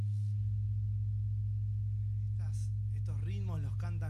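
A loud, steady low drone from the band's amplified sound, one unchanging tone held without a break, with a man's voice faintly heard near the end.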